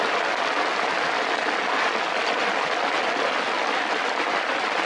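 Water drops falling steadily on forest foliage: a dense, even hiss of many small drops.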